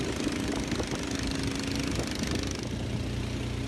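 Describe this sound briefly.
Long-tail boat engine running steadily.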